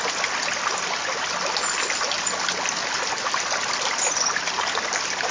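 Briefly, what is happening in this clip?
Small rocky stream running: water trickling and splashing over stones into a pool, a steady, even rush.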